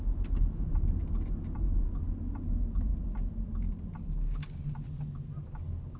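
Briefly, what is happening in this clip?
Inside the cabin of a 2021 Audi A4 Avant on the move: a steady low road and engine rumble whose pitch rises and eases a few times as the car speeds up and slows. A few faint clicks show up along the way.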